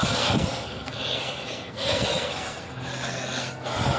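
A person breathing audibly close to the microphone while walking, one soft breath about every second, with a faint steady low hum joining near the end.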